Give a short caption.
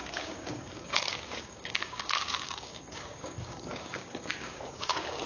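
Panipuri (golgappa) shells crunching as they are bitten and chewed in quick, irregular mouthfuls, the crisp cracks wet with the spiced water, close to a clip-on microphone.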